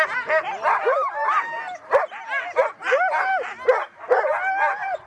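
A chorus of mixed-breed sled dogs yelping, whining and barking at once, many short overlapping calls without a pause, as the dogs stand hitched in harness on the gangline before the run.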